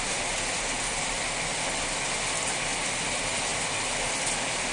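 Rice pakoras deep-frying in hot oil: a steady sizzle with a few faint crackles.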